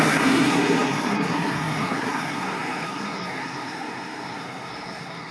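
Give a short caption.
Class 150 Sprinter diesel multiple unit running past along the platform line.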